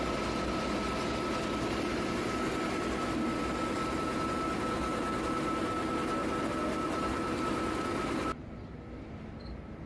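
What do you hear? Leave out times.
Large workshop air compressor running: a loud, steady machine noise with a constant high whine over a hum.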